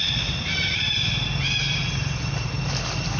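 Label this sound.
animal calls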